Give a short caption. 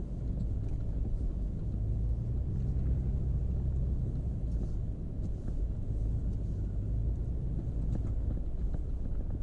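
Toyota FJ Cruiser's 4.0-litre V6 and tyres rumbling as it drives over a snow-covered trail, heard from inside the cabin. The engine note swells and eases several times as the driver works the throttle.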